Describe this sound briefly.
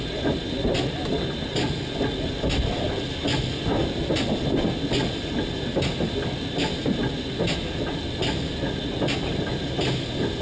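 GWR pannier tank steam locomotive running slowly.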